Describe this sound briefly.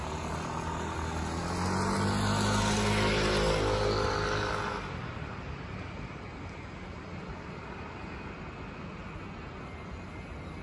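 Steady street traffic hum.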